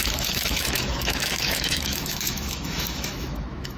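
Foil wrapper of a Magic: The Gathering draft booster pack crinkling and tearing as it is pulled open by hand, fading out in the second half. A steady low rumble of street traffic runs underneath.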